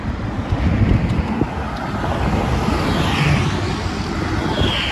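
Road traffic on a town street: passing vehicles, loudest as one goes by about three seconds in and again near the end, with some wind on the microphone.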